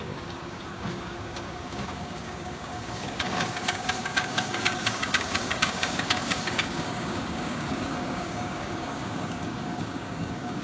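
A 7¼-inch gauge Bagnall steam locomotive passing close by: for a few seconds about three seconds in, its exhaust chuffs sharply about four times a second with steam hiss, then the train runs on with a steady rumble of wheels on the track.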